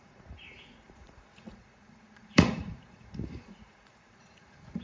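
A plastic sippy cup handled by a baby monkey and knocked against a wooden tabletop: one sharp knock about halfway through, then a few softer bumps.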